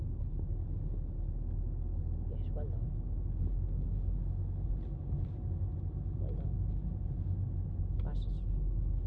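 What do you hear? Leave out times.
Car engine and road rumble heard from inside the cabin while driving.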